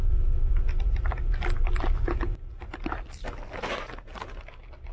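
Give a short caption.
Low rumble of a ferry's engines heard inside a cabin bunk, with a run of small clicks and rustles of handling and bedding.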